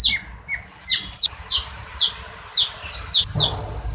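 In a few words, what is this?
frying, bird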